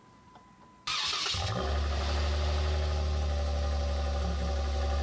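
Jeep Wrangler JK engine starting: a short crank about a second in, then it catches and settles into a loud, steady idle.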